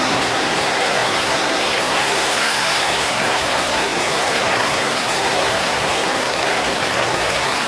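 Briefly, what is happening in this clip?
Wind rushing hard over a motorcycle-mounted camera at steady cruising speed, with the Suzuki SV650's V-twin engine running underneath.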